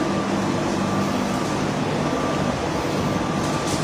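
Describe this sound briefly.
Steady mechanical drone: a constant low hum with a thin, faint high whine above it, as from machinery running.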